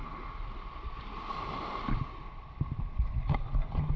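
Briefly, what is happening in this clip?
Small waves washing up the beach.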